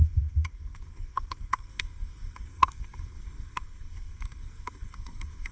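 Icy snow striking the trail camera's housing in irregular, sharp ticks, starting about half a second in, after a brief low rumble.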